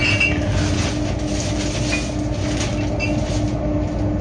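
Steady low machinery hum with a faint, evenly pulsing tone in it and a few brief faint clicks.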